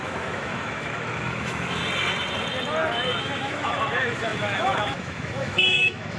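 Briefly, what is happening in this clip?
Busy street traffic with vehicle horns tooting briefly again and again, over a crowd of voices talking.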